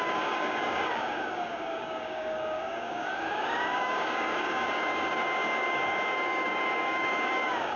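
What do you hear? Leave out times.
Ultenic U12 Vesla cordless stick vacuum running, its motor whine stepping down and up in pitch as the suction power level is switched.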